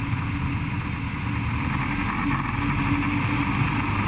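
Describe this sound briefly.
Small propeller airplane's engine running steadily at low power while taxiing, with propeller and airflow noise.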